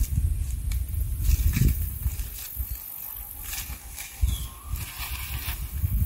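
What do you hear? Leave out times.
Garden hoe scraping and chopping through dry soil, weeds and corn stalks in irregular strokes.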